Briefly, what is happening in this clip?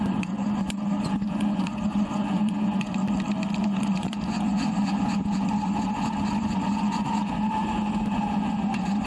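Steady engine-like drone with slowly wavering higher tones: wind and tyre noise from a camera mounted on a moving bicycle, sped up threefold.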